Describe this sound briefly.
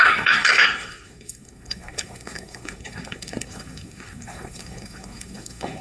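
A Chihuahua and a husky eating soft, rehydrated chicken-and-vegetable dog food from a glass bowl: wet chewing and licking.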